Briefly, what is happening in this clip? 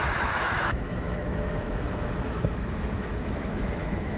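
Heavy highway traffic noise of semi trucks passing close: tyre roar and diesel engine rumble. The sound changes abruptly a few times.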